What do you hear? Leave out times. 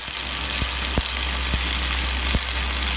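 Stick (shielded metal arc) welding: the electrode's arc crackles and sizzles steadily over a deep hum, with frequent sharp pops.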